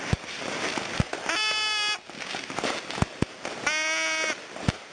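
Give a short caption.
Fireworks going off: a run of irregular sharp bangs and crackles.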